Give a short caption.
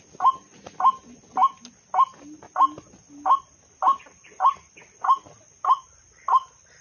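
White-breasted waterhen calling.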